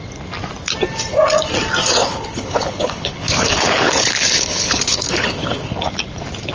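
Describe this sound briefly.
Close-miked eating by hand: chewing and mouth smacks, with fingers tearing soft luchi and squishing through chicken curry, heard as many short clicks and brief wet bursts.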